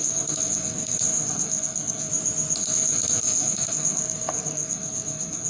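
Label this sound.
computer mouse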